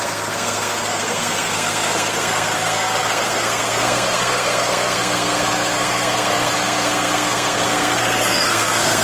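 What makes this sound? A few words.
tractor engine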